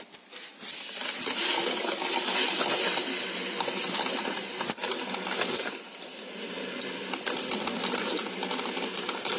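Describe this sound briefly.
Shinestar 6-cup drip coffee maker brewing.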